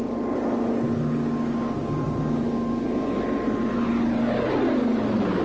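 Light propeller airplane engine droning steadily, with a second, lower engine note joining about a second in. Near the end the pitch falls steeply.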